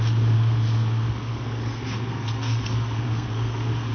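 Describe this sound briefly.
Steady low mechanical hum, with a few light taps and paper rustles as notebook pages are handled.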